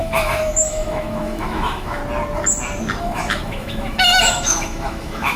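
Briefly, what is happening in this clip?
Flock of flamingos calling, goose-like honks.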